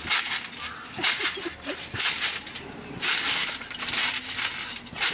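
Trampoline springs and mat jingling and rattling with each bounce as a child jumps and flips, a burst roughly every second.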